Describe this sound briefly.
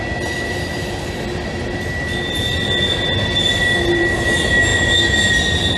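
Freight train cars rolling past.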